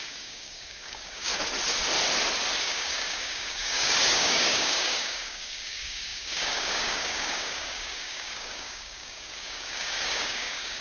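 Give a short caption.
Ocean surf.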